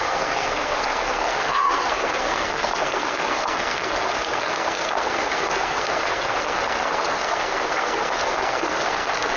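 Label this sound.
stream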